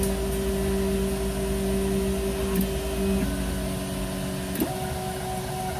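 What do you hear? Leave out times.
Qidi X-One 2 3D printer's stepper motors whining steadily as the bed and print head move.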